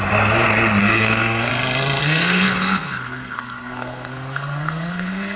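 Rally car passing at full throttle on a gravel stage, engine revs climbing, with gravel and dirt spraying as it goes by. The engine note drops suddenly about two and a half seconds in, then climbs again as the car accelerates away up the hill.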